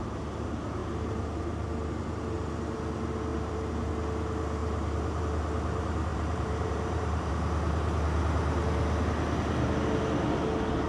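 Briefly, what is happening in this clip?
Class 43 HST power car diesel engine idling at the platform.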